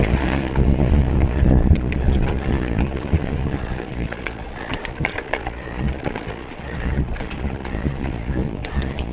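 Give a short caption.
Mountain bike ridden fast over a dirt singletrack: wind buffeting the camera microphone over the rumble of the tyres.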